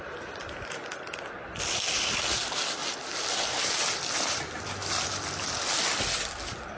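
Clear plastic packaging crinkling and rustling as the fabric wrapped in it is handled. It starts about one and a half seconds in, with a run of sharp crackles and the loudest one near the middle.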